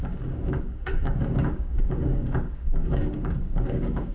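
Metal clicks and scrapes of Knipex Cobra pliers turning a rusted screw out of a shower faucet handle stem, with a wrench holding the stud. The clicks come at irregular intervals; the sharpest is near the end.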